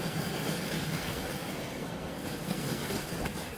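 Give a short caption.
A passenger train hauled by a PKP class EP08 electric locomotive running past close on the next track, heard from aboard a moving train.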